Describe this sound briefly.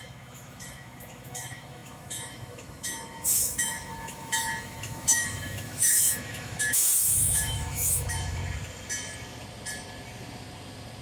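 Metra F40PH diesel locomotive arriving and passing close by as it slows, its engine a steady drone.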